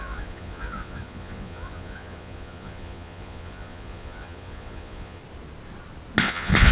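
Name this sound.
goose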